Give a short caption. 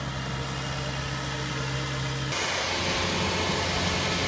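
Diesel engine of a Kubota crawler combine harvester running steadily, with a wavering whine over the low engine note.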